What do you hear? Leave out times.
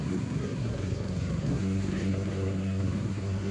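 Lawn mower engine running steadily, a continuous drone at a constant pitch.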